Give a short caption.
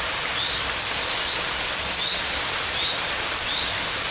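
Steady rain falling.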